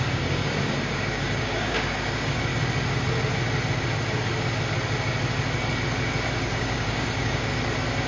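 A BMW M5's twin-turbo V8 and an Infiniti G37's V6 idling side by side through aftermarket GTHAUS catback exhausts. A steady low, throbbing rumble with no revving.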